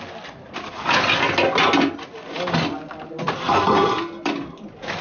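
Clattering and clinking of household objects being moved about in uneven bursts.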